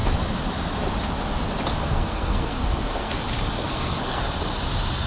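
Steady outdoor background noise with a low rumble, like light wind on the microphone; no engine is running.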